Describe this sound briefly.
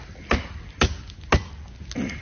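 Hatchet blows on a green wooden stake.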